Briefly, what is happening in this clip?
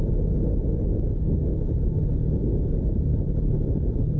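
Kawasaki Ninja 300's parallel-twin engine through a custom aftermarket exhaust, heard from the rider's seat while riding at a fairly steady throttle.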